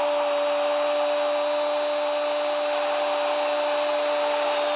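A TV football commentator's long drawn-out goal cry, one note held at a steady pitch without a break, over continuous stadium crowd noise.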